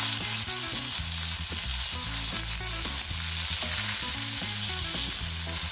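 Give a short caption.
Chicken cheese kababs shallow-frying in hot oil in a pan, sizzling steadily, while a spatula now and then scrapes and turns them. A steady hum runs underneath.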